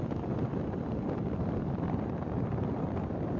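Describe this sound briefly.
Wind buffeting the microphone of a moving vehicle: a steady, loud, low rumble.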